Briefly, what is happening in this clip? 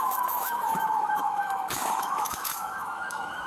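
Police car siren wailing, slowly rising and falling in pitch.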